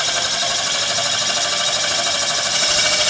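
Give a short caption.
Electric drill running steadily, driving a small prototype vertical auger conveyor that lifts sand.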